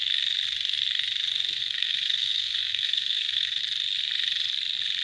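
Dense chorus of calling animals from a rice field after a rainy night, countless voices blending into one loud, steady, high-pitched drone.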